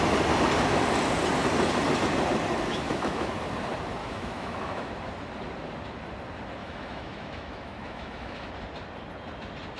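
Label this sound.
train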